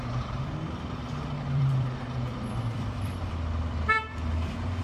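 Scania R450 tractor unit's six-cylinder diesel running at low revs while manoeuvring slowly, its pitch rising a little and then settling lower. About four seconds in comes a single short horn toot.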